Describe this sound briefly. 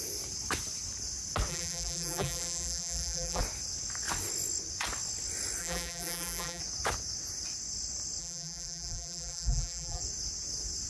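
Insects chirring in a steady high-pitched drone.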